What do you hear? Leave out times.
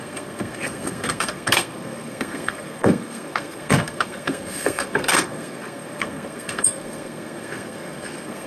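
Irregular light clicks, taps and clinks of hand tools being handled at a wooden workpiece, with a few sharper knocks standing out.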